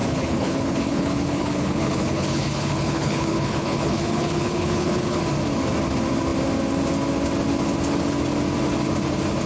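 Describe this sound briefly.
Volvo B7LA Wright StreetCar articulated bus heard from inside the cabin, with the loud, hoover-like whine of its engine cooling fan over the diesel engine.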